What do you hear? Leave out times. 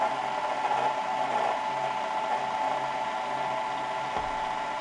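Electric stand mixer running steadily with its paddle attachment, a constant motor whine as it beats flour into a wet bread dough.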